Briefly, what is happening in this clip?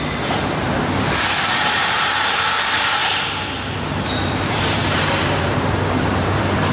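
Factory-floor background noise: a loud, steady hiss with a low hum underneath. It swells and eases.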